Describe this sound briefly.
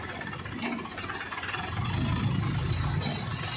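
Diesel engine of a mobile crane running as it hoists a chained log.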